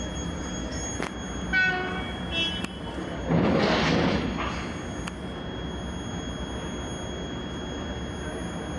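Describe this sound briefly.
Railway platform ambience.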